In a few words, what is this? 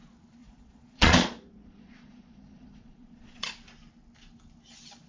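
recurve bow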